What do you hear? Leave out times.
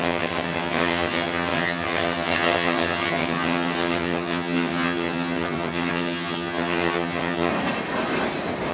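Freight train of tank cars and a boxcar rolling past at trackside: a steady rumble and rattle of steel wheels on the rail, with clicks as the wheels cross rail joints.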